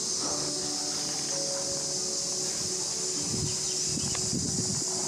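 Steady high-pitched chorus of insects buzzing outdoors. In the second half come a few soft rustles and knocks on dry leaf litter.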